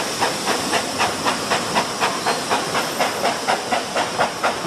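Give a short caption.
Ffestiniog Railway double Fairlie steam locomotive pulling away.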